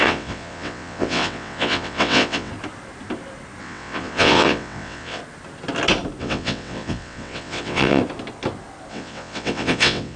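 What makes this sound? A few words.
vent fan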